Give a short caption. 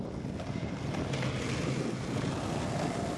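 Skateboard wheels rolling on rough asphalt, a steady rumble mixed with wind buffeting the microphone.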